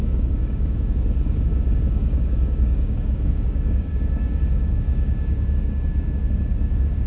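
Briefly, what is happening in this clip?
Helicopter in flight: a steady low rotor and engine drone with a faint, steady high whine above it.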